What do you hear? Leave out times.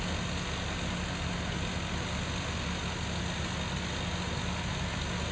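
Steady engine drone of a wood chipper and idling saws.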